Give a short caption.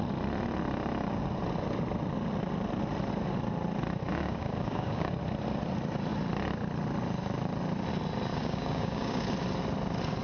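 Racing kart's single-cylinder clone engine running continuously at racing speed, heard loud and close from an onboard camera, with other kart engines mixed in.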